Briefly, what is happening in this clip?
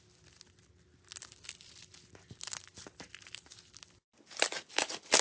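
Slime being stretched, torn and pressed by hand.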